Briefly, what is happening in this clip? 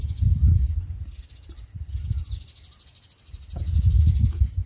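Open-air ambience: low buffeting noise comes and goes in gusts several times, like wind on the microphone, over a steady high insect drone.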